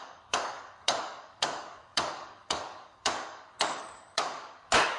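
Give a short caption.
Red soft-faced mallet striking the top end of a centrifugal pump shaft, driving the rotating assembly down through its bearing housing.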